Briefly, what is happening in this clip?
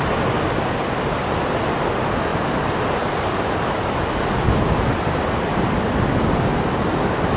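Steady rush of wind and surf on a beach, with wind rumbling on the microphone.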